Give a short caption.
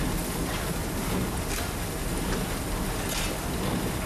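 A marker writing on a whiteboard.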